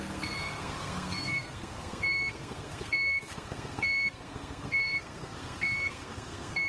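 Honda CB125T's turn-signal beeper giving a short high beep a little more often than once a second as the indicators flash, over the steady idle of the bike's parallel-twin engine.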